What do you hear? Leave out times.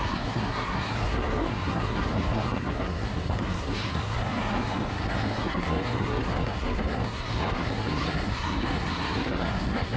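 Wind noise on the microphone over the steady running of a Honda Twister 250's single-cylinder engine while the motorcycle is ridden along the road.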